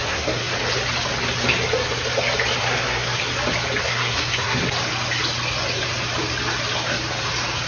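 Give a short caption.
Water from an artificial-rock garden fountain falling and splashing steadily into its pool, with small droplet splashes over a low steady hum.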